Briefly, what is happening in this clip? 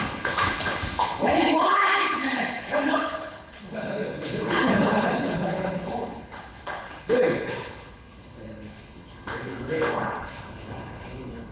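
Table tennis ball clicking off paddles and the table in doubles rallies, a run of sharp ticks with short gaps between points.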